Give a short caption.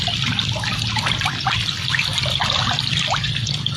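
Frog tadpoles feeding on floating feed pellets at the water's surface: a scatter of small irregular pops and drips over a faint steady low hum.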